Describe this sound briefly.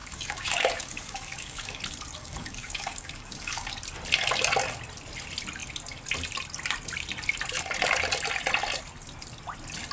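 Water running from a tap into a sink, splashing unevenly and coming and going in swells.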